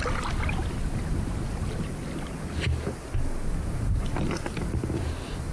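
Water lapping against a plastic fishing kayak's hull under a low rumble of wind, with a few short knocks on the boat between about two and five seconds in.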